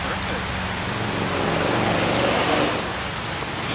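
Steady rush of a rocky mountain creek, with wind buffeting the microphone as a low rumble.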